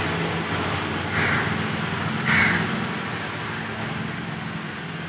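A bird calls twice, two short calls about a second apart, over a steady low hum, with a sharp click just after the start.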